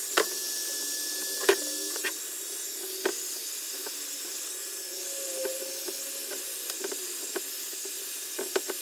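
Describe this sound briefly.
Light clicks and rustles of hands handling the steering wheel.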